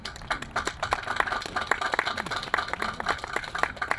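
Audience applauding, a dense run of many hand claps.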